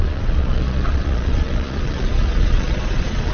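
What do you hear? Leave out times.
City street traffic: a steady rumble of passing cars.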